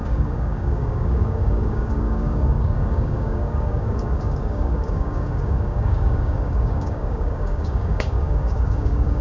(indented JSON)
{
  "title": "Rain, trains, clangy bells, autumn robin, ravens, stream from the Schöneberger Südgelände nature reserve, Berlin, Germany - Distant Sunday bells, a train briefly sings, a plane and human voices",
  "date": "2021-11-28 09:25:00",
  "description": "Distant Sunday bells add to the background. But it is now a little busier on this beautiful morning. Trains still pass, a plane roars above and the first voices of human voices of the day are heard.",
  "latitude": "52.46",
  "longitude": "13.36",
  "altitude": "45",
  "timezone": "Europe/Berlin"
}